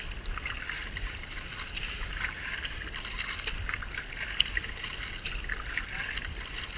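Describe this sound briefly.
Kayak paddle strokes and water splashing and gurgling around the hull as the boat is paddled down a shallow, foamy stretch of river, with a low rumble of wind on the microphone.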